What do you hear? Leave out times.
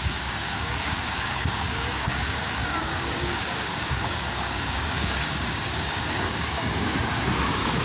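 Water rushing steadily along the water slide's runout lanes, an unbroken hiss that stays level throughout.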